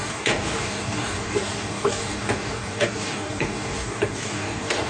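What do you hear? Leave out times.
Pork belly and green chillies frying in a pan, stirred with a wooden spatula that scrapes and knocks against the pan in frequent short clicks over the steady sizzle.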